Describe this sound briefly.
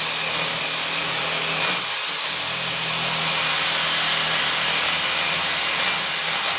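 Electric drill spinning a wire cup brush against the rusty steel frame of a washing machine, scouring off the rust. The drill's whine and the brush's scraping run almost continuously, easing off briefly a couple of times, with the pitch dropping before the drill speeds up again.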